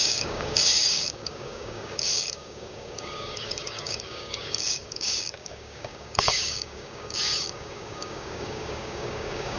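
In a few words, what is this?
fishing reel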